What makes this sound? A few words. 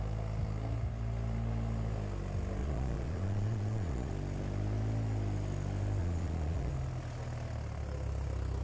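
tractor engine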